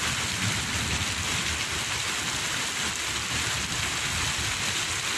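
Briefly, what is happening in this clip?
Steady rain hissing throughout.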